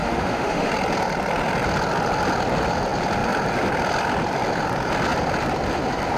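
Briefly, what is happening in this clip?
Class 31 diesel locomotive 31108's English Electric V12 engine working hard under load as it hauls the train, a loud, steady drone heard from an open carriage window close behind it, mixed with the rush of the moving train.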